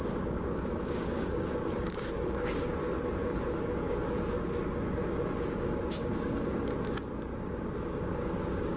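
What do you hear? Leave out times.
Cabin noise inside a Mercedes-Benz Conecto G articulated city bus: a steady drone of the diesel engine and tyres.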